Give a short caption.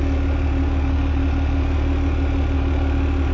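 Semi tractor's diesel engine running steadily near idle while the rig creeps along.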